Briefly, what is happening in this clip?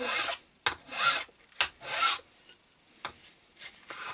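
A flat hand file shaping a hickory axe handle held in a vice, with rasping push strokes on the wood.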